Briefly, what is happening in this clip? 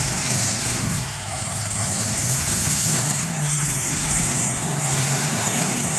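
Engines of several full-size demolition derby cars revving hard, their pitch rising and falling again and again as the cars race and ram each other, with a few short bangs.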